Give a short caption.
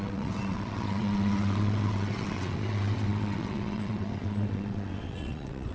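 Busy street traffic: a continuous rumble of car and heavier vehicle engines passing and idling, swelling and fading as vehicles move, with a few short horn toots and scattered knocks.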